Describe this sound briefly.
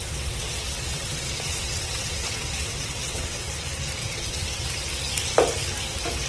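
Sliced pork belly and garlic sizzling in oil in a nonstick frying pan, a steady hiss. Plastic spatula and turner tap and scrape against the pan as the slices are turned.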